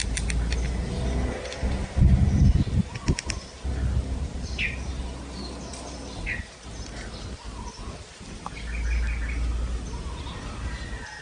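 Birds chirping in the background: short falling chirps and quick trains of high ticks. A low rumble with bumps is the loudest sound, about one and a half to two and a half seconds in.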